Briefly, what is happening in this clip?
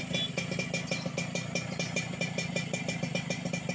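Yamaha RX-King's two-stroke single-cylinder engine idling steadily through an aftermarket underbelly racing exhaust.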